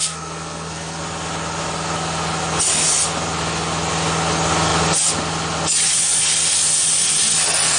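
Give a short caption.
Compressed air from an air compressor blasting into a PC case: a loud, steady hiss.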